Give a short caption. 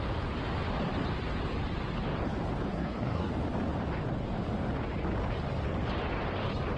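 Wind rushing over the helmet-camera microphone of a moving electric scooter.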